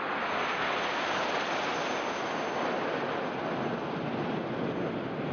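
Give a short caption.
Formation of nine BAE Hawk T1 jets, each with a single Adour turbofan, flying past.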